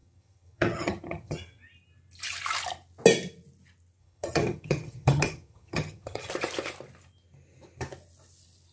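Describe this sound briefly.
Steel ladle knocking and scraping against a stainless-steel bowl as a thin mango-mustard gravy is stirred, with liquid splashing as masala and water are poured in. The clanks come irregularly.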